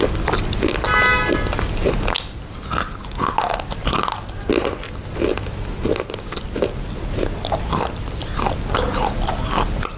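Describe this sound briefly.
Close-miked biting and chewing of hard white sticks: sharp, irregular crunches and snaps as pieces break off and are chewed.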